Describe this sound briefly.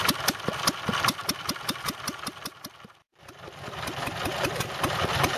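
Small vintage stationary engine running steadily with a fast, even firing beat.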